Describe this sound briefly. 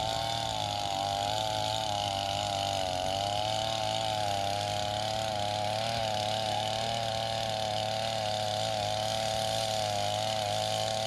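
Gasoline two-stroke chainsaw running at high speed as it cuts into a tree trunk.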